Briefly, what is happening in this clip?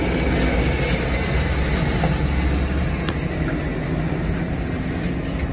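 Car engine and road noise heard from inside a car's cabin while it creeps along in traffic.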